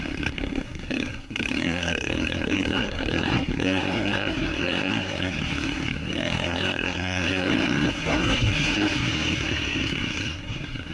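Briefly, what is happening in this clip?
Suzuki LT-R450 quad's single-cylinder four-stroke engine revving hard at racing pace, the engine note rising and falling as the rider works the throttle, with brief drops in level several times.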